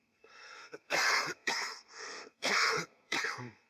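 A person coughing hard four times in quick succession, drawing breath before the first cough and between the second and third.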